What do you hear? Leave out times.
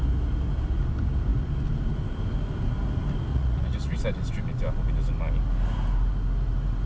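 Cabin noise of a 1989 Toyota Corona GLi on the move: a steady low rumble from the road and its 2.0-litre 3S-FE four-cylinder engine, with a few short clicks and knocks along the way.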